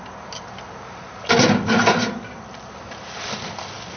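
Black plastic trash bag rustling and crinkling as it is handled, with two short loud crinkles about a second and a half and two seconds in and a softer rustle a little later.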